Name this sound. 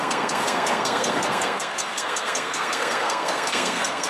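freight train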